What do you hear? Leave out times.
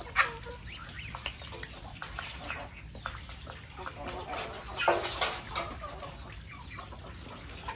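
Backyard flock of chickens and muscovy ducks clucking and calling in scattered short bursts.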